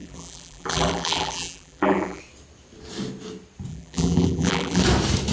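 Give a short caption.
A few light knocks on a wooden cutting board as a serrated knife and a baked biscotti log are set in place.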